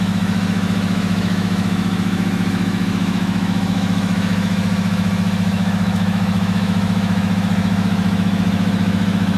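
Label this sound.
bus engine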